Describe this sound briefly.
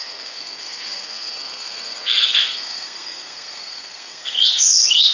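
Outdoor insect and bird ambience.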